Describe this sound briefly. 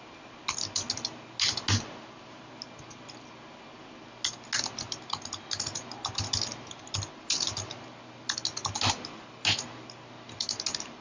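Typing on a computer keyboard: quick, irregular keystrokes in short runs with brief pauses between them.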